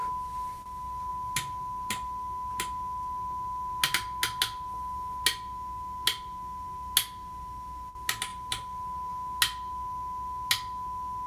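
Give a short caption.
Steady 1 kHz sine test tone played through a Fender Excelsior tube amp.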